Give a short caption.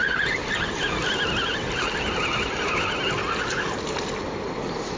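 Spinning reel cranked steadily, its gears whirring as the line is wound in to retrieve a catfish bottom rig.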